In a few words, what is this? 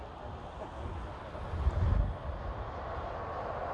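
jet airliner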